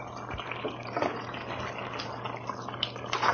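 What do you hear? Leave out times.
A pot of curry goat stew simmering: a steady hiss with many small scattered bubbling pops.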